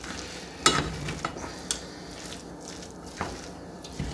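A plastic spoon stirring a mix of cooked rice, vegetables and chicken in a metal saucepan: faint soft scraping and squishing with a few light knocks against the pan.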